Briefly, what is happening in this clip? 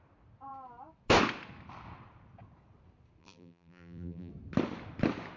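Trap shotguns fired in turn.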